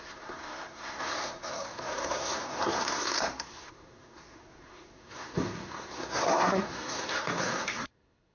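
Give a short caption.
Rustling and scraping handling noises in a series of swishes.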